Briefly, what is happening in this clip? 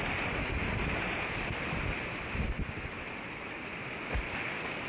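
Whitewater rapids rushing and splashing around a kayak running them, a steady loud wash of moving water, with an uneven low rumble of wind and water buffeting the camera microphone.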